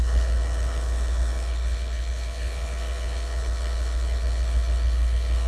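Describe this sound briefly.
Andis five-speed electric dog clipper with a size 40 blade running with a steady, even buzz while trimming the hair from between a dog's paw pads.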